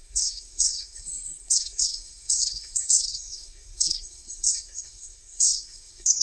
Lithuania, Utena, birds in winter
some birdie caught on the way
15 December 2010